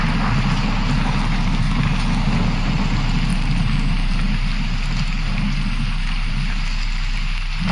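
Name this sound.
rain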